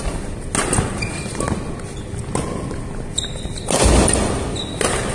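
Badminton doubles rally: rackets strike the shuttlecock in sharp cracks every second or so, with shoes squeaking on the court floor between shots. The loudest sound is a longer burst about three and a half seconds in.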